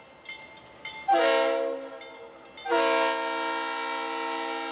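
Diesel freight locomotive's air horn sounding a chord: faint at first, then a short blast about a second in, then a long blast from about three seconds in.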